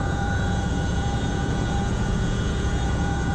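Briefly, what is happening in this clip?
CH-47F Chinook's tandem rotors and twin turboshaft engines running steadily, heard from inside the cabin: a loud heavy low drone with steady whining tones laid over it.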